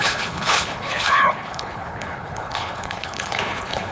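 Footsteps crunching through dry fallen leaves: a handful of separate crackly steps. A short, faint pitched call comes about a second in.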